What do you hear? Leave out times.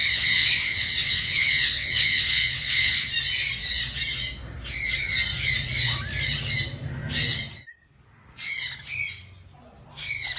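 Green-cheeked conure chicks calling: a fast, continuous run of short, high squawks, broken by a few brief pauses.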